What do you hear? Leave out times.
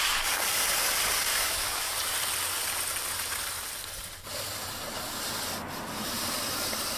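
Wooden rake dragged through unhulled paddy rice spread on woven straw mats, turning the grain for sun-drying.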